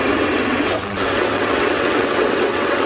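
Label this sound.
metal lathe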